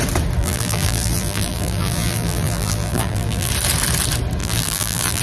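Crinkling and rustling of clear plastic bags and paper as a diamond painting kit is unpacked: the paper-backed canvas is unrolled and small bags of beads are handled. The rustling grows louder in the second half.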